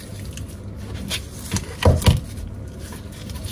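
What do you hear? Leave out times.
Handling noise from an iPad Pro's aluminium body being turned and pressed in gloved hands on a workbench: soft rubbing and scraping.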